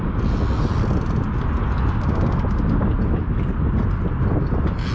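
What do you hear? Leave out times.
Steady low rumble of wind buffeting the microphone, with rapid faint clicking from a fishing reel being cranked as a hooked striped bass is brought to the landing net.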